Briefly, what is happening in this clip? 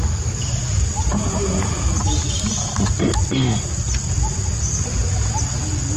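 Steady high-pitched insect drone in the background.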